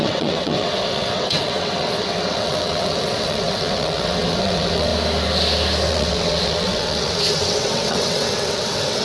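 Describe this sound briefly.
A flat metal scraper knocking on a wooden work board.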